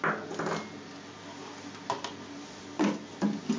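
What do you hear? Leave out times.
Sharp clinks and knocks of kitchenware being handled: a small glass dish set down on the table and a clear lid fitted onto the stainless-steel bowl of a bowl cutter.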